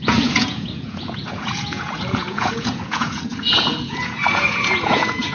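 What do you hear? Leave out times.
Hands digging and slapping in wet mud and shallow water, with irregular squelches and small splashes.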